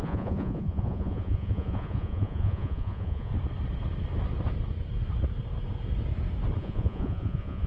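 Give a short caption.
Wind rushing and buffeting over the microphone of a moving motorcycle, with engine and road noise underneath.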